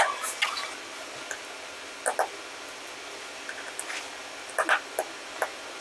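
Small metal clicks and taps as steel pins are handled with tweezers and set into the planetary gear carrier of a DeWalt DW052 impact driver: scattered single clicks, a few in quick pairs, with pauses between.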